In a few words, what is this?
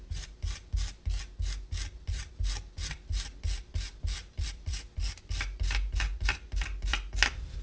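scraping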